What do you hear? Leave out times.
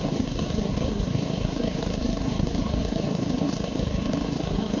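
A small engine running steadily with an even drone that does not change speed.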